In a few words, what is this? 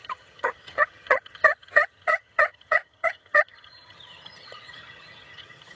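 turkey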